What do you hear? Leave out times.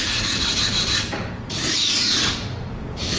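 An R2-steel Japanese chef's knife blade being scraped back and forth across a wet whetstone, grinding steel off the edge.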